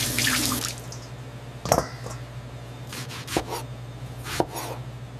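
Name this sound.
knife chopping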